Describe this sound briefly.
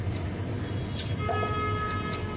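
Kitchen knife peeling and slicing a potato on a plastic cutting board: scattered short clicks and scrapes as the blade meets the board.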